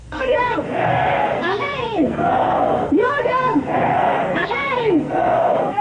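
A large crowd of protesters chanting in a steady rhythm, call and response: a single leading voice and the crowd's shouted reply alternate about every second and a half, starting about half a second in.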